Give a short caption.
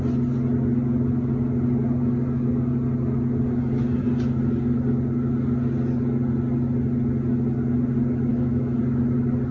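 A steady low electrical hum.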